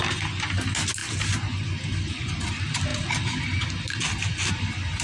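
Sheets of paper being handled and laid down: a few rustles and taps in the first second and a half, then scattered light clicks, over a steady low hum.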